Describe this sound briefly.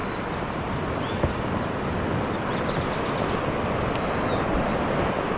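Steady outdoor rushing ambience with faint, high, short chirps of small birds scattered through it.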